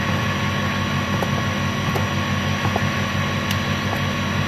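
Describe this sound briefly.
Light taps and clicks of pieces of rice noodle sheet and a knife set down on a plastic cutting board and a plate, a handful of them.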